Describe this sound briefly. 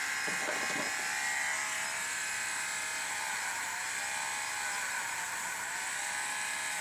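Dremel rotary tool running with a small bit against the metal of a turn signal part: a steady high whine that sags in pitch several times as the bit bears on the metal.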